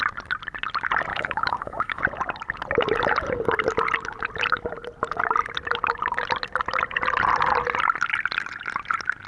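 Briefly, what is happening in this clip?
Water of a shallow stream gurgling and splashing over rocks close to the microphone.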